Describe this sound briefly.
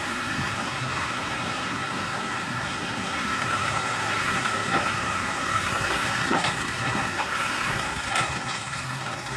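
Diesel engines of a Massey Ferguson 7250 tractor and a JCB backhoe loader running steadily. A couple of sharp knocks come early.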